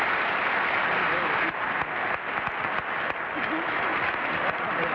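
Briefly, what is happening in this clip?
Studio audience applauding, breaking out suddenly and loudly as the piano stops, with a few voices heard through the clapping.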